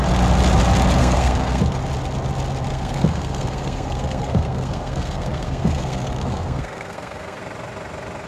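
Rain hitting a car windshield, heard inside the cabin over a steady low engine and road hum, with a soft thump about every second and a half. About six and a half seconds in it drops to a quieter, even rush of road and wind noise.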